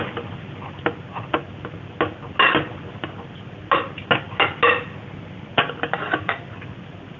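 Knife and fork clicking and tapping against a glass baking dish while cutting a roast chicken roll: irregular sharp clicks, some in quick pairs, that stop about two-thirds of the way through.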